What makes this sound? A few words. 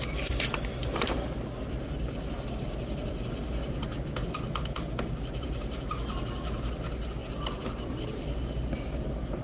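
pen writing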